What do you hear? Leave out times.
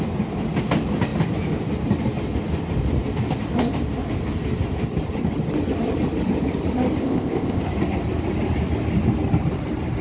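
Passenger train carriage running along the track: a continuous rumble of steel wheels on rails with occasional sharp clicks over the rail joints, heard through the carriage's open doors.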